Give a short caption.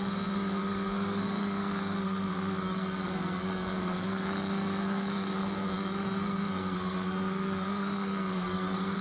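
Electric motors and propellers of a 450-size quadcopter, heard up close from the camera mounted on it.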